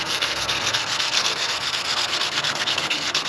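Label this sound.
cloth rubbing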